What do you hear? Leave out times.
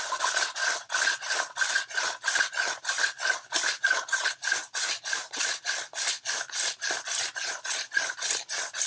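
Hand-drill friction fire: a goldenrod spindle spun back and forth between the palms, its tip grinding and squealing in the socket of a western red cedar hearth board as it works toward an ember.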